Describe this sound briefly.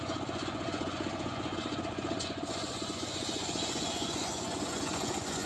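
Homemade engine-driven circular saw bench ripping teak boards. The blade gives a high-pitched cutting noise over the steady engine.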